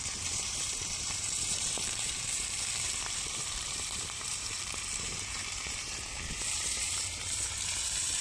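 Beef steak and garlic cloves sizzling in melted butter on a ridged grill pan over an open wood fire: a steady frying hiss with a few small pops.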